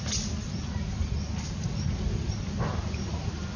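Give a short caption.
Outdoor ambience.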